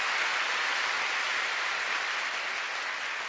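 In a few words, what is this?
audience applause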